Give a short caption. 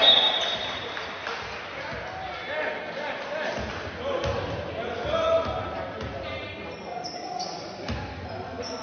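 Basketball game sounds in an echoing school gym: the ball bouncing, sneakers squeaking on the hardwood court, and players and spectators shouting.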